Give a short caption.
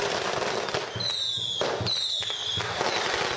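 Strings of firecrackers going off in a dense, continuous crackle of rapid bangs.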